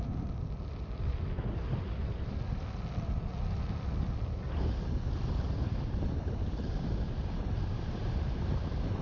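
Wind buffeting the microphone during unpowered paraglider flight: a steady low rush of airflow noise.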